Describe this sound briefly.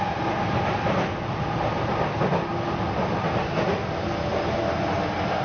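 Sotetsu 20000 series electric train running at speed, a steady rumble with a faint whine that drifts a little in pitch.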